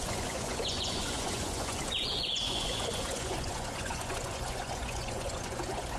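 Steady low hiss of recording background noise, with a few faint, short high-pitched tones about half a second in, around two seconds in, and near the end.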